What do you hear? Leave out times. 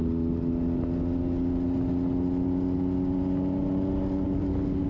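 Motorcycle engine heard from on the bike, pulling up through the gears.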